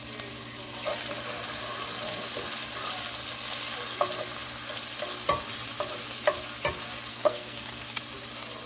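Bacon pieces sizzling steadily in hot oil in a nonstick pot, with a few sharp clicks of a utensil stirring them against the pan, mostly between about four and seven seconds in.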